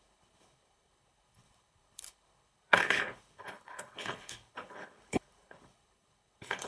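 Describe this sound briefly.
K'nex plastic rods and connectors clicking together and knocking on a wooden tabletop. A few separate clicks come first.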